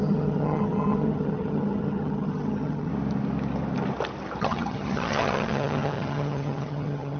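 A loud, steady, deep mechanical drone that cuts off suddenly about four seconds in. A few knocks follow, then a fainter low hum.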